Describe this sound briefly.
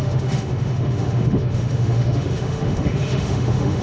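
Steady low hum of an aerial ropeway cabin running down its cable, heard from inside the cabin.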